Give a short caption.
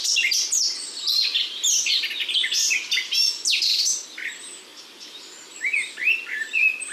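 Many small songbirds chirping and singing together in a dense chorus of quick, high chirps and trills.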